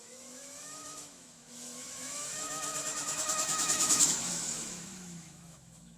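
Car engine accelerating, its pitch rising in steps as it shifts up, growing louder to a peak about four seconds in, then easing off.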